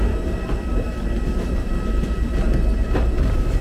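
Steady low mechanical rumble and hum of an airport jet bridge, with faint steady high tones above it and a single knock a little after three seconds in.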